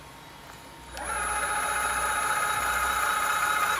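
A milling machine's cutter machining a metal part clamped in a vise gives a steady high-pitched whine. It starts about a second in and cuts off abruptly near the end.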